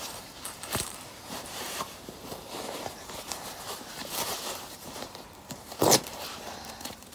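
Pocket cloth nappy being fitted and fastened: fabric rustling and the scratchy rasp of its Velcro hook-and-loop tabs, with a short, louder rip about six seconds in.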